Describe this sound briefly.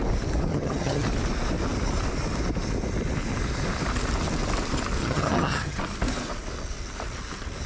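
Wind rushing over the camera microphone, mixed with the tyre and frame rattle of a mountain bike riding down a loose, rocky shale trail.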